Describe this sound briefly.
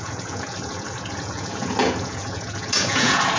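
Chicken curry gravy simmering in a kadhai.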